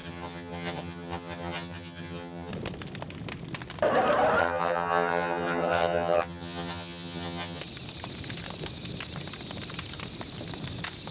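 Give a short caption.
Wood campfire crackling and popping, with many small sharp snaps.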